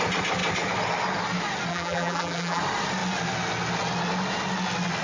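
Eight-cylinder Detroit Diesel marine engine running steadily, heard close up from the open engine bay. It has exhaust leaks on one side, which the owners link to its not reaching full revs.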